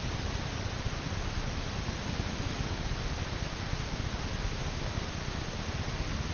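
Steady, even hiss of static from a den camera's audio feed, unchanging throughout, with no separate knocks or calls standing out.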